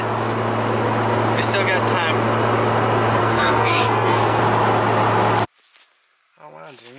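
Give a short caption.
Toyota MkIV Supra's single-turbo 2JZ-GTE straight-six with a 4-inch exhaust, heard from inside the cabin while cruising: a loud, constant low drone over road noise.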